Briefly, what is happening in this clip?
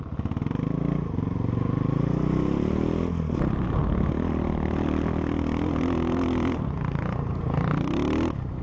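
Dirt bike engine running close up, revving up and falling back again and again as it is ridden.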